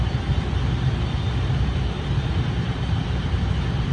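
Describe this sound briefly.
Steady low rumble.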